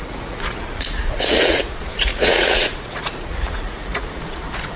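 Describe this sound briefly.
Close-miked slurping and chewing of instant ramyun noodles.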